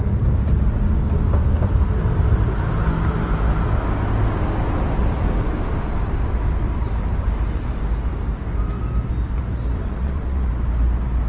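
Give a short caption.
Steady low rumble and hiss of station ambience: a running escalator and road traffic beyond the open station entrance.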